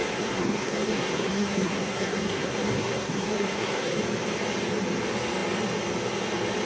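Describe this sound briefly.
Portable butane gas torch burning with a steady hiss, its flame heating the steel drum of a small traditional popcorn machine.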